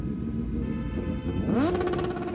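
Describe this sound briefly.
Kawasaki Z900's inline-four, fitted with a twin-can aftermarket exhaust, revved in quick throttle blips, its pitch swinging up and down. More motorcycle revving follows from a procession of bikes and cars.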